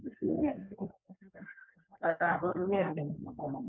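Indistinct voices over a video call, in short broken stretches that grow louder after about two seconds.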